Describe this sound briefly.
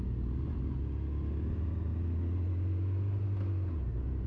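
Motorcycle engine running at a steady riding pace, mixed with road and wind noise.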